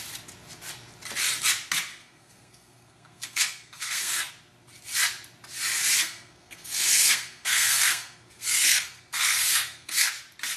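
A trowel scraping repeatedly across a wet coat of textured stone-finish plaster on a board. About a dozen short scraping strokes come in an uneven rhythm, some quicker and some longer.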